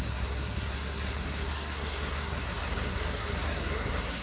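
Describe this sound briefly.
Heavy diesel engines of a bulldozer and dump truck running and working, the rumble swelling and easing several times.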